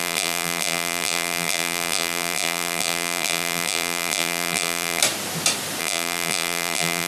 Cuckoo-clock
The ticking and striking of the cuckoo clock.
bird, clock, cuckoo, mechanical, recorder